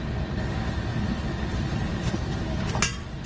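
Steady low rumble of street and traffic noise, with two sharp clicks a little over two and a half seconds in.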